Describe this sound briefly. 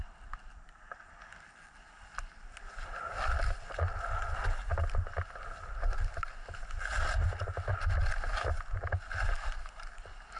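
Ski or snowboard edges scraping and hissing over packed snow on a downhill run, with gusts of wind buffeting the microphone.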